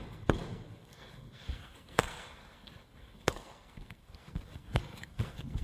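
Bare feet tapping and stamping on the floor during karate footwork, with a few sharp clicks spread through, then heavier thumps near the end as the fighter drives in with a one-two punch.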